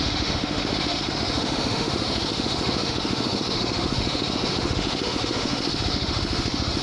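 Large circular sawmill blade ripping lengthwise through a mahogany log: a steady high whine of the cut over the rapid, even pulsing of the machine's drive motor.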